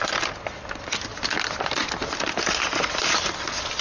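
A clear plastic bag crinkling and rustling in the hands as it is opened and a part is pulled out of it: irregular crackles, the sharpest about two seconds in.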